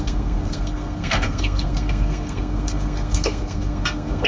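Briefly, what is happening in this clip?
Eating sounds at a table: scattered sharp clicks and light cracks as food is picked apart by hand and touches plates, over a steady background hum.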